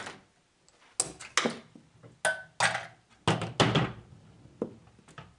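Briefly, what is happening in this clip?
A plastic ping-pong ball bouncing on wooden boards and ramps, over and over in quick runs of sharp clicks that fade as the bounces die away. It goes briefly quiet.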